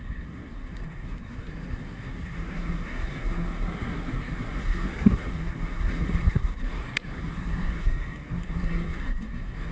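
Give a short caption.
Wind rushing over a helmet-mounted camera's microphone and skis scraping on the snow while skiing downhill.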